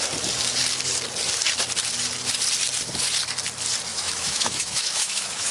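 Dry grass and fallen leaves rustling and crackling under a person's footsteps and a puppy's paws. A faint low steady hum runs underneath from about half a second to four seconds in.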